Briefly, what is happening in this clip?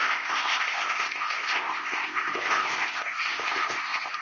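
Many fish thrashing and splashing in a net fish trap as it is lifted, with water running and splashing off the net.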